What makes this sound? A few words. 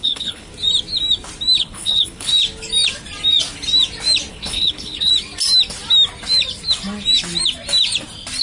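cockatoo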